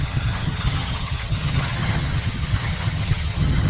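Skis hissing over snow with wind rumbling on the camera's microphone as a skier heads downhill, getting louder as speed picks up.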